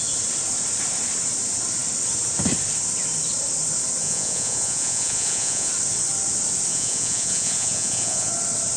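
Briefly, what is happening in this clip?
Cicadas droning in a steady, high-pitched chorus, with a few short bird chirps scattered through it.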